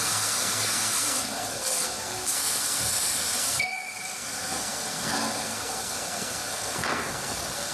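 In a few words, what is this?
steam locomotive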